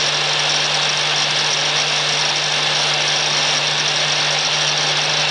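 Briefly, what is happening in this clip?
Angle grinder in a cut-off stand running steadily, its abrasive disc cutting a steel blade from old scissors: a constant motor hum under a hissing grind.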